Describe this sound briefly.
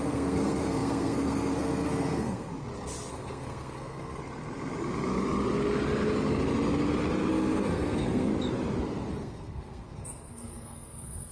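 Lodal split-body side-loader garbage truck.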